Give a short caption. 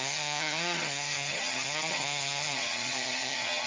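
Chainsaw cutting into the trunk of a white pine, its engine pitch repeatedly dropping under load in the wood and rising again.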